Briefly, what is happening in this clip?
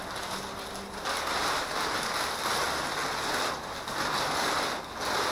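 Black plastic bags rustling and crinkling in repeated surges as they are handled.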